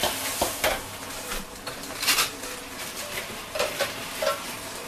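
Metal ladle and spatula clanking and scraping against a wok as food is stir-fried over gas burners, with irregular sharp clanks over a steady sizzle.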